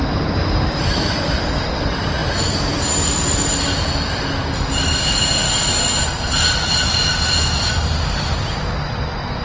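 High-pitched squealing tones, several at once, sounding over a steady low rumble. They set in about half a second in, change partway through and fade near the end.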